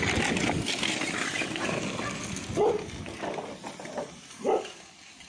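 A dog barking twice, once about two and a half seconds in and again about two seconds later, after a brief rushing noise at the start.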